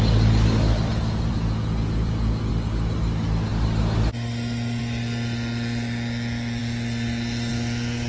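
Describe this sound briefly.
Car travelling, heard from inside: road and engine noise with a steady low hum.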